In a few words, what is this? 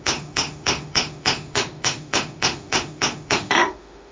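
hammer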